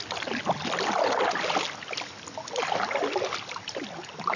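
Kayak paddle strokes: the blades dip and pull through river water on alternating sides, with splashes, gurgles and drips.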